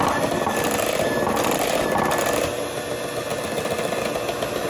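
Electric hand mixer running, its beaters churning a thick mascarpone and egg-yolk cream in a glass bowl, with a steady motor whine.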